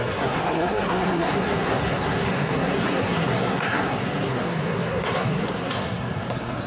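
Busy street traffic: cars and motorbikes running, with a long, steady vehicle horn sounding for about two and a half seconds near the start. A few sharp clicks come later.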